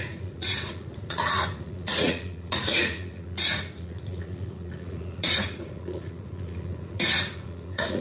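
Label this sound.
wok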